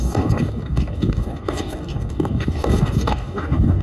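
Tennis rackets striking the ball in a doubles rally: three sharp, ringing hits about a second and a quarter apart, the third the loudest, with players' footsteps on the hard court between shots.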